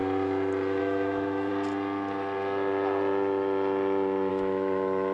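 Engine and propeller of a 110-inch giant-scale RC Spitfire in flight, a loud steady drone holding one pitch.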